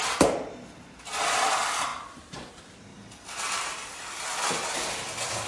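Ceramic floor tile being set into combed thinset mortar: a sharp click about half a second in as it goes down, then repeated gritty scraping and rubbing as it is pressed and shifted into place.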